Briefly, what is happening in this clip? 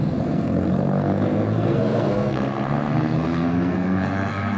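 Several small race motorcycles, one of them a Moriwaki MD250, lapping the circuit: their engines rev up and drop back again and again as they accelerate, shift and brake through the corners, several at once and overlapping.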